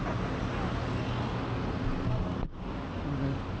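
Steady road traffic noise from cars passing on the road, with faint voices now and then. The sound cuts out for an instant about two-thirds of the way through.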